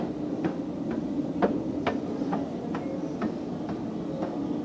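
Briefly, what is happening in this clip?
Escalator running with a steady low hum.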